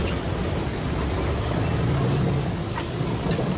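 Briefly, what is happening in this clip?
Cabin noise inside an electric bus rolling slowly: a steady low rumble.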